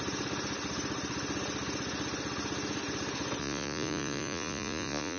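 Honda Beat's fuel-injected single-cylinder scooter engine idling unevenly, its air adjusting screw backed out too far: too much air enters through the bypass, so the idle cannot stay stable.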